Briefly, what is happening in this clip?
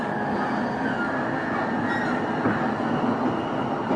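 Running noise heard from inside a JR East E233-series electric train's motor car.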